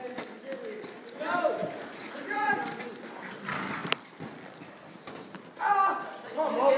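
Several people shouting and calling out in short wordless bursts, with a few sharp knocks in between.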